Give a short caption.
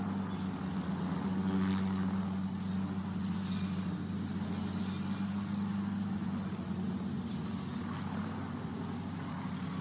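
Helicopter with a suspended aerial saw, a vertical row of circular blades, working through treetops: a steady engine and rotor sound with a strong low hum.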